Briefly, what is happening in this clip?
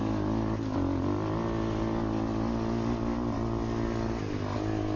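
Yamaha Warrior 350 ATV's single-cylinder four-stroke engine running under way on a dirt trail, its pitch rising and falling again and again as the throttle is rolled on and off through shifts.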